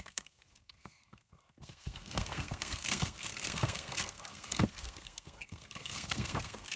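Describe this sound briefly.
Cardboard box being wheeled on a hand truck (dolly).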